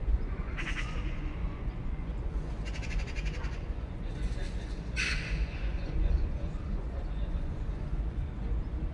Thunder (twice) on neighbourhood, Kraków, Polska - (646 AB 18cm) KRAKOW, July stormy weather
Narrow (18cm) AB stereo recording.
Sennheiser MKH 8020, Sound Devices MixPre6 II